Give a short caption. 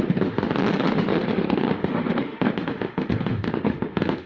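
Fireworks display.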